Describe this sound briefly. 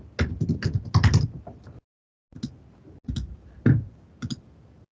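Computer keyboard typing and clicks.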